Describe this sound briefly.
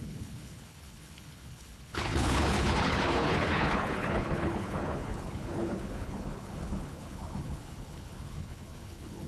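Thunderstorm.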